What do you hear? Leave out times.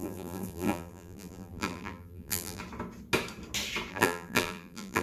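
Screwdriver on the screws of a Honda P06 ECU's steel case, with gloved hands handling the case.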